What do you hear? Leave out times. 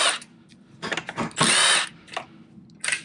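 Cordless power tool spinning fasteners out, most likely the bolts holding a headlight, in several short bursts.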